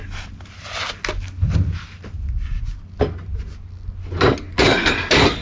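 Wooden knocks and thuds as a cut log knee brace is lifted and handled, with two loud, sharp knocks about half a second apart near the end.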